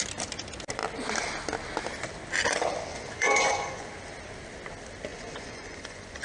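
Dek hockey stick hitting a plastic ball on the plastic sport-tile rink: scattered sharp clacks, the loudest about two and a half and three and a half seconds in, the second of these with a brief ring.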